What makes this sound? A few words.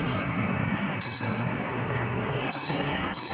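bird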